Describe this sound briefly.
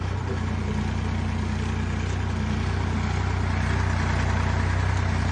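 Farm tractor's diesel engine running steadily as it is driven across a field, a continuous low drone.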